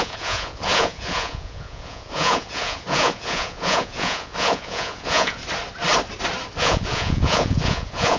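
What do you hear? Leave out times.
Handsaw crosscutting through a thick glued-up wooden workbench top, cutting it to final length.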